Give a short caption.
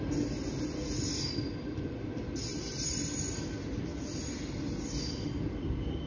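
Express passenger train's coaches rolling past at speed: a steady heavy rumble of wheels on rail.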